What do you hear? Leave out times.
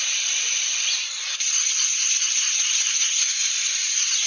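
Compressed air hissing out through the open valve of a refrigeration gauge manifold as a refrigerator system pressurised to 120 psi for leak testing is vented.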